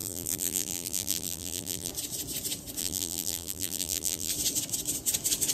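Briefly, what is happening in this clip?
Black pepper being shaken from a spice shaker over a rack of ribs: a faint, fast, fine rattle of granules and shaker, with a couple of brief pauses.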